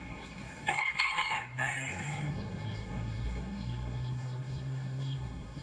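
A rooster crowing once about a second in, the crow ending on a falling note, with small birds chirping in short, rapid, repeated notes throughout.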